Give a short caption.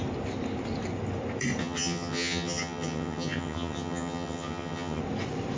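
A metal fork clinking and scraping on a ceramic plate.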